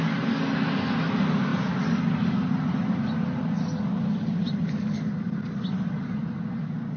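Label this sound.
engine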